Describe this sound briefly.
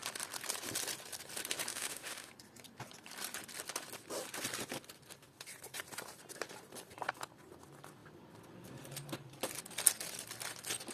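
Crinkling and rustling of a plastic bag and a paper sheet as a robot car chassis kit is unpacked and the protective paper is peeled off its acrylic plate, with light clicks of parts being handled.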